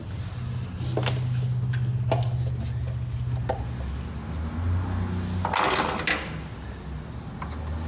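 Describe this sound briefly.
Small metallic clicks and clatter of a screwdriver and parts as the old breaker points are unscrewed and lifted out of a car's distributor, with three louder knocks, over a low hum.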